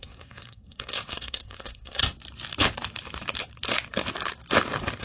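A foil-lined plastic booster pack wrapper being torn open and crinkled, with irregular crackling rips and crinkles in quick clusters, loudest in the middle.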